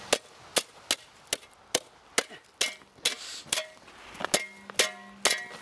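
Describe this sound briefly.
A long-handled ice chopper's metal blade striking and scraping a layer of ice on a concrete sidewalk, breaking it up into slabs.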